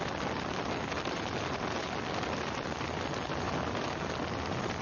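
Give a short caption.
Hirth F33 single-cylinder two-stroke engine of a MiniMax ultralight running steadily in level flight, mixed with wind noise on the helmet-mounted microphone.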